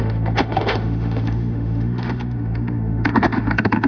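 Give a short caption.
Backhoe's diesel engine running steadily.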